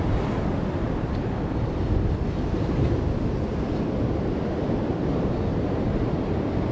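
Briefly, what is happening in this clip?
Rough sea surf breaking and washing over shoreline rocks in a steady rush of whitewater, with wind on the microphone.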